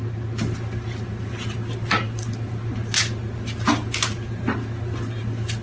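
Scuba tank cam strap and cam buckle being pulled and worked by hand: a series of short rustles and clicks, irregularly spaced, over a steady low hum. The strap will not tighten and stays loose, which is later traced to the strap being threaded through the buckle the wrong way.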